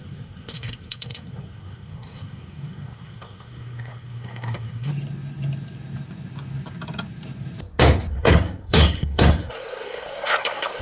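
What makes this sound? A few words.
angle grinder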